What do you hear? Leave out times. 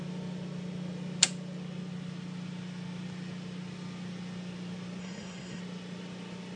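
Steady low mechanical hum.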